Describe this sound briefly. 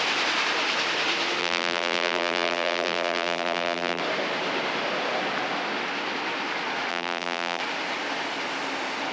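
R class Hudson steam locomotives with a passenger train passing.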